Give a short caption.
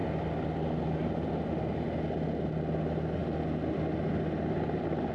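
Black Hawk helicopter's twin turboshaft engines and rotors running on the ground: a loud, steady noise with steady low tones.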